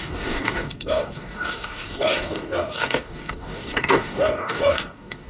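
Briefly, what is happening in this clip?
A dog whimpering in short, repeated high whines, over the rustle and clicks of card pages and an envelope flap being handled in a spiral-bound album.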